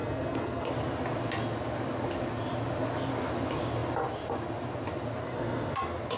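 Sweet potato leaves stir-frying in a stainless steel wok: a steady sizzle while a wooden spatula stirs and tosses them, with a few sharp knocks of the spatula against the wok, the loudest about six seconds in.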